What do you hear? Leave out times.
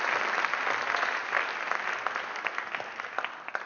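Audience applauding.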